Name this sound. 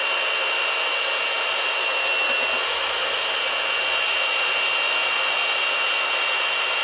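magnetic drill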